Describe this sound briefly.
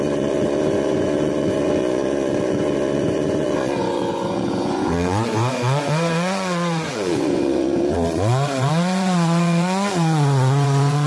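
Ogawa two-stroke chainsaw with a 22-inch bar running at full throttle as it cuts into a white seraya trunk.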